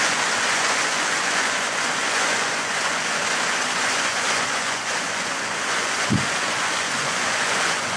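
Steady rushing of wind and choppy lake water, with one short low thump about six seconds in.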